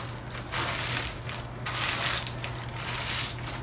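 Ritz crackers being crushed by hand on a cutting board, in an irregular series of short crunches.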